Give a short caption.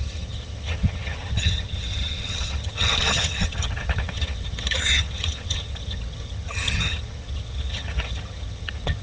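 A flat pry bar scraping and rasping under asphalt shingles in repeated strokes.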